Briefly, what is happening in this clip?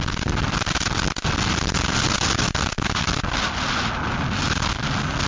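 Suzuki RM250 two-stroke motocross bike ridden around the track, its engine running under heavy wind buffeting on the onboard microphone, with frequent knocks and jolts over the bumps.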